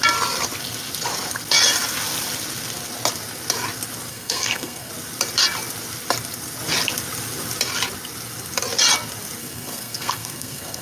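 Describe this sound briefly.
Tomato sauce sizzling as it goes into hot browned ground beef in a metal Dutch pot, with a slotted metal spoon stirring and scraping and knocking against the pot many times.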